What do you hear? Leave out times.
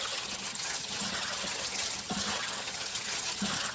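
Plastic-gloved hands tossing and squeezing noodles with shredded vegetables in a stainless steel bowl: the gloves crinkle and the wet food rustles and squelches steadily, with a few faint soft knocks.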